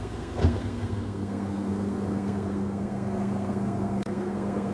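Haier top-loading automatic washing machine in its final spin-and-drain stage, its motor humming steadily as the drum spins and water drains out. There is a single knock about half a second in, and the hum grows louder near the end.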